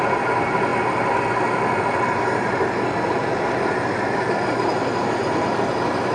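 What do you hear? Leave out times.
American Pacemaker engine lathe running under power while a boring bar takes a cut inside the bore of a cast vise swivel base. It makes a steady mechanical drone with a faint steady whine through it.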